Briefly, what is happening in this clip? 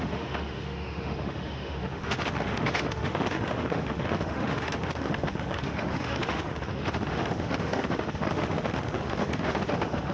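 Wind buffeting the microphone over the steady drone of a motorized outrigger boat's engine under way, with water rushing past the hull.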